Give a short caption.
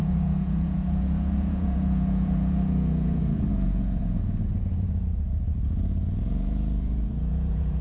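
Polaris RZR side-by-side engine running at a steady pitch.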